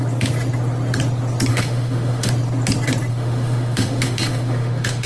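Buttons of a plastic desktop calculator pressed one after another, about a dozen irregular clicks as figures are keyed in to add them up, over a steady low hum.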